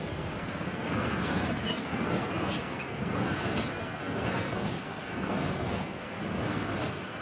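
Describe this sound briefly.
Freight train of low-floor wagons carrying lorries rolling past close by, its wheels clattering in a steady rhythm over the points.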